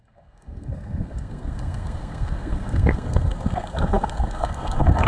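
Water sloshing and bubbling as heard through a camera microphone held underwater: a muffled, low rumble with small clicks and pops. It starts about half a second in and grows louder near the end.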